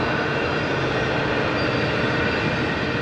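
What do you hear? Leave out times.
Freight hopper wagons rolling past on the rails.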